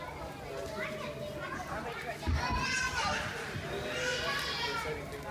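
Children's voices and chatter in the background, with a sudden low thump about two seconds in.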